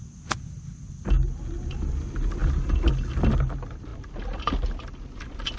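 A golf club strikes the ball once, a sharp click about half a second in. It is followed by a few seconds of loud low rumbling and scuffing as the camera is picked up and carried.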